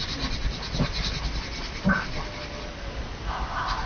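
Green felt-tip permanent marker scratching on paper in quick back-and-forth strokes as an area is coloured in, with one light knock about two seconds in.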